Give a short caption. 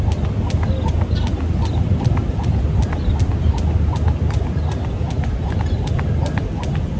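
Rope skipping on brick paving.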